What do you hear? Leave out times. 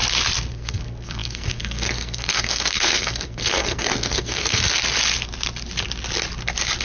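Foil trading-card pack wrappers crinkling and tearing in a run of irregular rustling bursts as packs are ripped open by hand.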